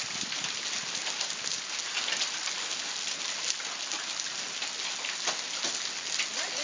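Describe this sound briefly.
Steady rain falling, with frequent sharp ticks of drops striking close by.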